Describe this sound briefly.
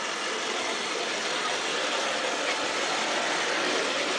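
Double-headed 5-inch gauge garden-railway train, two small boxcab locomotives pulling a passenger car, running along the track.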